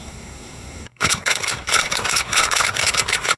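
A rapid run of sharp clicks like typewriter keys, about eight a second, starting abruptly about half a second in and cutting off suddenly into dead silence near the end. Before it there is only faint room tone.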